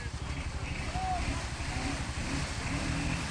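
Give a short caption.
Suzuki ATV engine revving under load as the quad churns, bogged in a deep mud hole.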